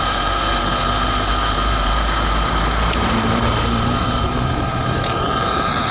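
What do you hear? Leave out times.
The .28-size nitro engine of a Thunder Tiger MTA-4 radio-controlled monster truck runs at a high-pitched buzz, revving up and down in pitch as the truck accelerates and slows.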